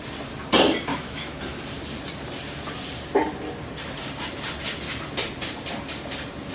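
Kitchen clatter of dishes and utensils: a sharp clink about half a second in, another knock a few seconds later, then a run of quick light clicks, over a steady low hum.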